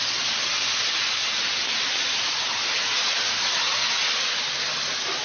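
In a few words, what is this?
rain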